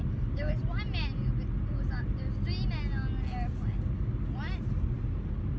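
Steady low road and engine rumble inside a moving car's cabin. A child's high-pitched voice breaks in three times, sliding up and down in pitch.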